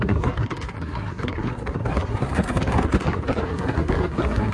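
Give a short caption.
Wind buffeting the microphone from a moving car, with the car's engine and road noise underneath: a loud, steady rush broken by frequent crackles.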